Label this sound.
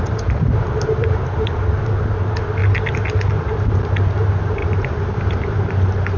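rumble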